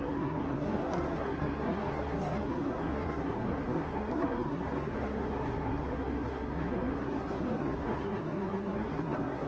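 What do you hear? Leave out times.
Steady road and engine noise heard inside a car cruising at highway speed, an even rumble with no change in level.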